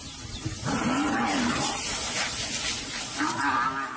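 Cape buffalo calling: one long, low call starting about a second in, then a shorter call near the end.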